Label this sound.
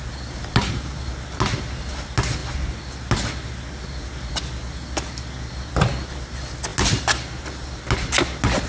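basketball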